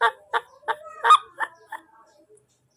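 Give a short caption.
Newborn baby monkey calling for its mother.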